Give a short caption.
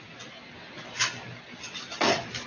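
A few light, sharp clicks and taps of small tools and parts being handled on a workbench, scattered unevenly.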